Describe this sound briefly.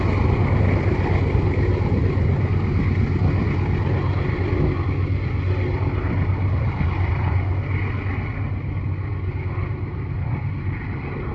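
Union Pacific freight train rolling by, a dense rumble with a steady low drone that slowly fades as the train draws away.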